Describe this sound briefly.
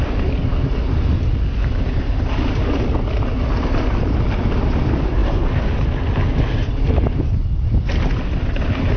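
Mountain bike descending a gravel-and-dirt singletrack.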